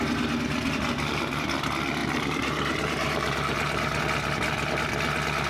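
Big-cam 6.4-litre HEMI V8 of a Dodge Challenger Scat Pack 1320 idling steadily through its exhaust, still cold shortly after starting.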